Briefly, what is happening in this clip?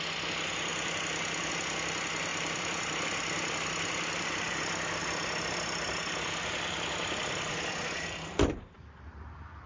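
Renault Rafale E-Tech Full Hybrid 200's 1.2-litre three-cylinder petrol engine running.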